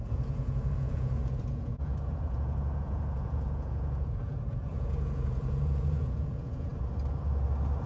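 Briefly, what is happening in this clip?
Cabover semi truck's diesel engine running steadily, heard from inside the cab as the truck drives, with road noise.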